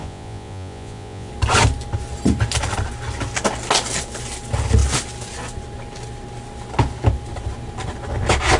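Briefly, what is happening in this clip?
Hands handling a cardboard box of trading-card packs and a foil card pack.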